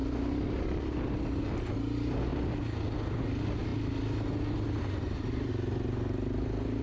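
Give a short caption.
Enduro motorcycle engine running steadily under way.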